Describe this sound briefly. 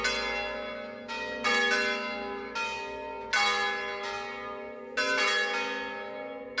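Church bells cast by Cavadini of Verona, swung full circle in the Veronese system, struck by their clappers with long overlapping ringing tails.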